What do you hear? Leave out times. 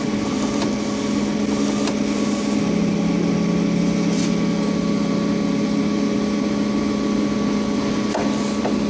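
Pangoo Jet A3 UV flatbed printer running, printing a layer of white ink.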